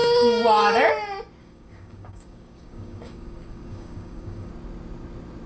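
A baby's loud, high-pitched cry lasting about two seconds: it holds one pitch, then wavers and breaks just before it stops. Quieter room sound with a faint steady hum follows.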